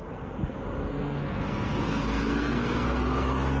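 A motor vehicle driving close by, its engine hum and tyre noise growing louder over about three seconds as it comes near.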